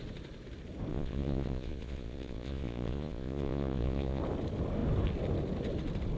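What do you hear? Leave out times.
Wind buffeting the microphone over the rolling rumble of a dog rig on a gravel road, pulled at a run by a team of huskies.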